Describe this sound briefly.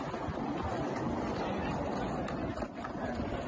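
Skateboard wheels rolling on concrete, with sharp clacks from the boards popping and landing.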